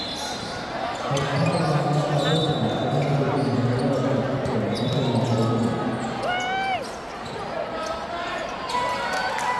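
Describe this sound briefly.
Basketball bouncing on a hard court during play, with short sneaker squeaks and voices of players and onlookers calling out throughout.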